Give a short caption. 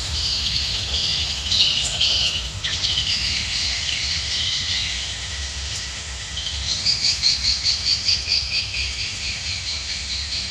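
Insects and birds chirping together.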